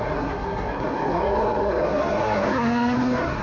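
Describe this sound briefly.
Porsche 914/6's air-cooled flat-six heard from inside the cabin, pulling hard up through the revs.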